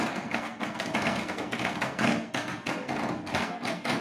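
A stylus tapping and scratching quickly on a tablet's touchscreen while handwriting, a dense run of small knocks and scrapes close to the microphone.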